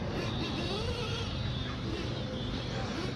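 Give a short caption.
Small nitro engines of 1/8-scale RC off-road buggies revving up and down as they lap the track, several cars at once, their high whine rising and falling through the gears and corners over a steady low drone.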